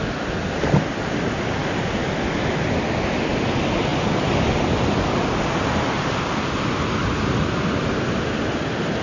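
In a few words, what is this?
ocean waves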